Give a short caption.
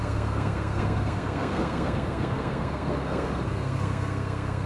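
Motorcycle engine running while riding along, a steady low hum whose note shifts now and then with the throttle, over a continuous rush of road noise.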